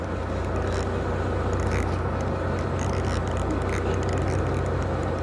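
Steady low hum of a fishing boat's engine, with faint ticks and scrapes from a fishing reel being cranked against a load on the line.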